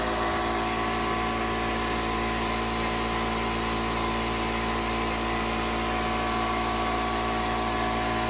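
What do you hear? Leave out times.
Hose-fed spray gun hissing steadily as top coat is sprayed onto the cabinets, over the constant droning hum of the machine supplying its air.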